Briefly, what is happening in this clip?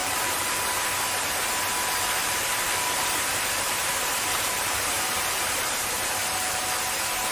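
Leisuwash S90 touchless automatic car wash machine spraying water and foam over a car. A steady rushing spray runs alongside a constant machine whine.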